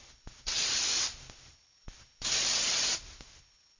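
A hand spray bottle misting a moisturizing spray onto hair. There are two long hisses of under a second each, a shorter, fainter one between them, and small clicks in the gaps.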